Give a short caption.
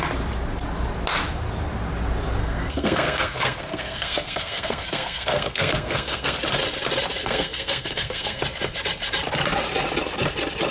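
Bristle brush scrubbing wet toy truck parts in a plastic tub, in quick repeated rubbing strokes.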